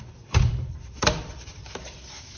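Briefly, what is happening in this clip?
Hard plastic MacBook shell case being handled and taken off the aluminium laptop.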